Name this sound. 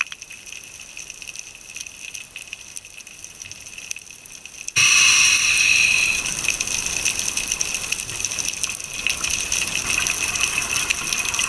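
scuba bubbles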